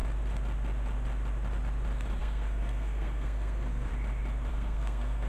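Steady low hum with an even background hiss, unchanging throughout, with no distinct sounds over it.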